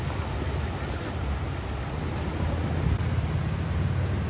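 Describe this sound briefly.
Steady wind buffeting the microphone, a low rumble over the wash of breaking ocean surf.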